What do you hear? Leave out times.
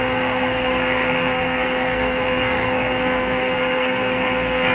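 Radio transceiver's speaker giving a steady hiss of static with a hum through it: an open channel with no station answering the call.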